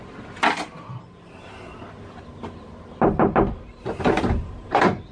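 A handful of sharp knocks and thumps on wood: one about half a second in, a quick run of several about two and a half seconds in, then a few more near the end.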